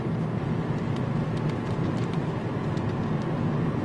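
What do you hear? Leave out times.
Steady low rumble of road and engine noise inside a moving car's cabin, with no clear changes in speed or pitch.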